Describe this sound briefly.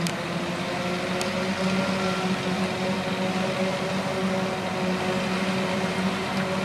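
Krone BiG X 530 forage harvester chopping maize, with a tractor running alongside: a steady machinery drone with a held hum, growing louder.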